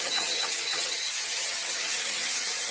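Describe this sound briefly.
Marinated chicken pieces sizzling in oil in a nonstick frying pan, a steady hiss.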